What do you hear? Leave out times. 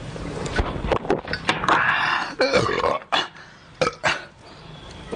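A man gulps down a drink in regular swallows.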